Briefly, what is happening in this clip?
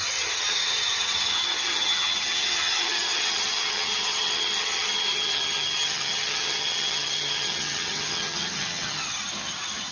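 Electric drill with a 16 mm flat spade bit boring into the edge of a wooden door.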